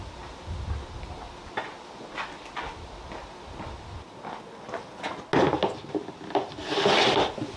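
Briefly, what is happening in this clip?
Glass kitchenware clinking.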